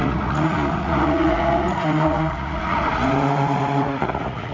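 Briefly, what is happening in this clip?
Drift cars sliding with tyres squealing: first a Nissan 350Z's V6 held at high revs, dropping off and climbing again.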